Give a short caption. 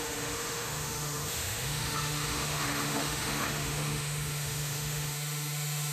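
A SurfPrep sander running with a DeWalt shop vac pulling dust through it: a faint steady hum.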